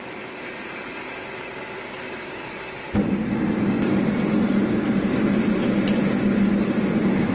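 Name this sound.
hammer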